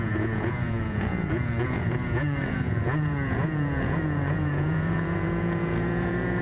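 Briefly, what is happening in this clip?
Racing ATV engine heard up close.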